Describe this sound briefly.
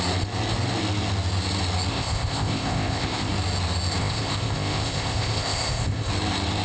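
T580 quadcopter's electric motors and propellers buzzing loudly and steadily, with small shifts in pitch as the throttle changes. Heard from a camera mounted on the airframe right beside a spinning propeller.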